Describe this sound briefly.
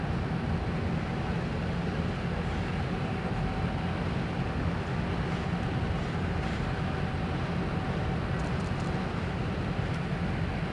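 Union Railroad SW-series switcher diesel locomotives hauling a loaded ingot train across a steel truss bridge, giving a steady low rumble with a thin whine running through it.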